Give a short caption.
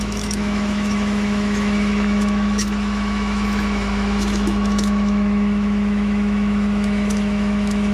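Tow truck engine idling steadily.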